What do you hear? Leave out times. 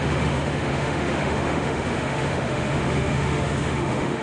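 A passenger train running along the track, heard from its open-air viewing carriage: a steady, loud rush of wheel, rail and wind noise with a low rumble that comes and goes.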